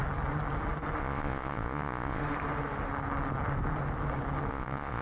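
A bicycle rolling along a wet road: steady tyre and riding noise with a low hum. A thin high-pitched whine comes in briefly about half a second in and again near the end.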